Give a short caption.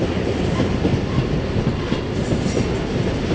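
Container-laden freight wagons rolling past with a steady rumble of wheels on rail.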